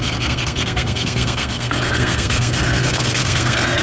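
Felt nib of a L'emouchet alcohol marker rubbing across coloring-book paper in quick, faint back-and-forth strokes, with two small ticks about two and three seconds in.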